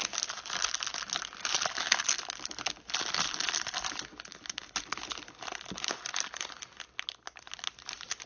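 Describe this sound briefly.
Many layers of grey packaging wrap being crumpled and torn open by hand to free a stack of trading-card booster packs.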